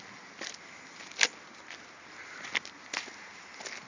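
Footsteps on a gravel path: a handful of separate, unevenly spaced steps, the sharpest about one and a half seconds in.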